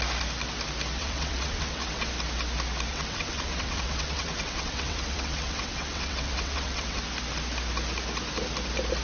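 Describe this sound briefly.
Mechanical watch movement ticking rapidly and evenly, over a low steady hum.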